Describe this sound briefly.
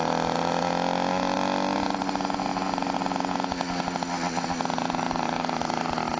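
YD100 two-stroke bicycle engine kit running with its muffler cap removed: ridiculously loud, its pitch climbing and falling as the throttle is opened and shut.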